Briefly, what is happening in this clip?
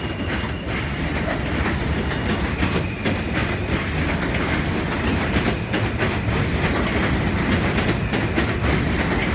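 R160B subway train with Alstom propulsion accelerating away from a station platform.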